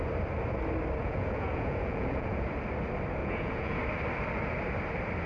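Steady background rumble and hiss on an enclosed airport people-mover platform, with no distinct events.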